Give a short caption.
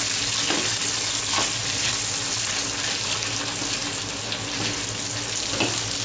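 Peas and diced ham frying in oil in a frying pan, a steady sizzle, as a wooden spoon stirs them, with a few light knocks of the spoon against the pan.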